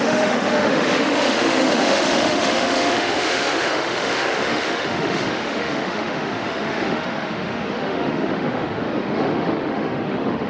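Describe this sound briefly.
Emirates Airbus A380 jet airliner on approach, its four jet engines running loud and steady. A high whine rises and falls in pitch as the aircraft comes closer and passes.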